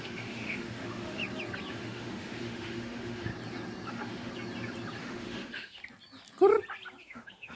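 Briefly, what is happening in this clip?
Young chickens clucking while they feed on scattered rice, with quick pecking taps of beaks on a concrete floor.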